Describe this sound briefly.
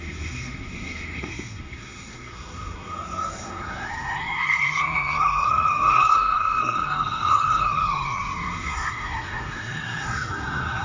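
A train's multi-note air horn blows several long blasts, each pitch sliding down as the train passes.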